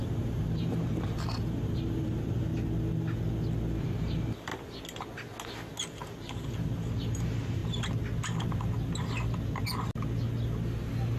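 Small clicks and scrapes of a steel C-clamp being fitted and its screw turned tight, scattered through the second half. A steady low hum runs underneath and drops away about four and a half seconds in.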